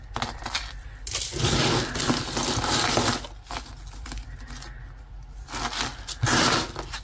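Metal necklace chains and beads clinking and scraping as a tangle of costume jewelry is handled and pulled across a tabletop, in two bouts: one about a second in lasting a couple of seconds, and a shorter one near the end.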